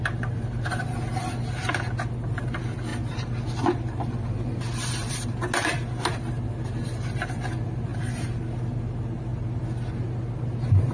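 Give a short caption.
Hands handling a plastic router casing: rubbing and scattered clicks and taps.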